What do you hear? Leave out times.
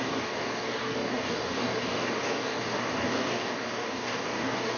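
Toolpost grinder running on a lathe, its belt-driven wheel grinding the hardened jaws of a spinning three-jaw chuck from the inside to true up jaws that had become bell-mouthed. A steady machine noise with a low hum and several steady high tones.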